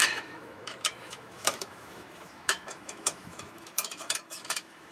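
Scattered metallic clicks and taps of a hand driver working the small fasteners of a small engine's air cleaner mount, with a quicker run of clicks about four seconds in.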